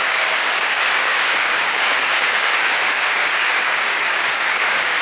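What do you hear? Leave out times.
Audience applauding: loud, steady, dense clapping.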